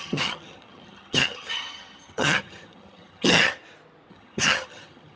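Sharp, forceful exhales like grunts, one with each rep of a standing barbell overhead press, five of them about a second apart.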